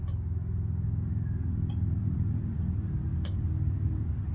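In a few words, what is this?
engine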